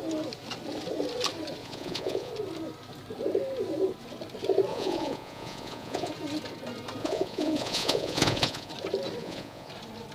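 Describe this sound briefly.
Rampuri highflyer pigeons cooing over and over in short, repeated calls.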